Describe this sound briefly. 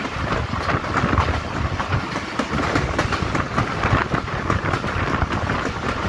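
Wheels of a PT Inka passenger coach running at speed on the rails, a steady rumble full of clicks and clatter from the track, with wind rushing past, heard from the side of the moving coach.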